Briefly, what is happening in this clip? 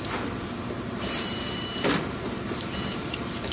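Water running from a wall-mounted bottle-filling station while hands knock and press against its metal front, several sharp knocks over the steady hiss.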